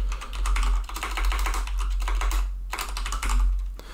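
Typing on a computer keyboard: a rapid run of key clicks, with a brief pause a little before the end.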